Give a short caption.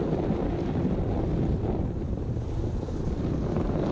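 Toyota FJ Cruiser's 4.0-litre V6 pulling at low speed over a packed-snow track, under a steady rush of tyre noise and wind buffeting on the microphone.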